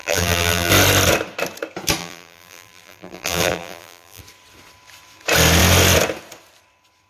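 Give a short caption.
Sewing machine stitching a seam in four short runs.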